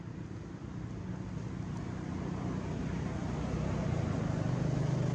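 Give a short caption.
A motor vehicle's engine running, with a steady low hum.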